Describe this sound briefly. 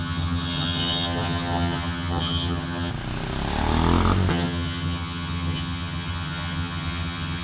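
Motorcycle and car engines running in slow traffic through floodwater, with a steady low rumble.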